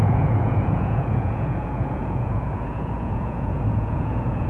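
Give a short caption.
A steady low rumbling noise that starts abruptly and runs on evenly, with no clear pitch or rhythm.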